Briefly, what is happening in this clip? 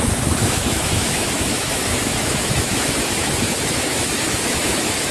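Waterfall pouring down a steep rock face: a steady, loud rush of falling water.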